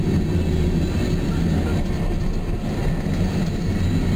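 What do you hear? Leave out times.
Empty open-top coal cars of a freight train rolling past close by, a steady rumble and rattle of steel wheels on rail with clickety-clack over the joints and a thin high wheel squeal on the curve.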